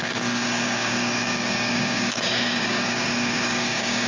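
Steady, faint electrical hum, with a few faint ticks just after the start and one short noise a little over two seconds in.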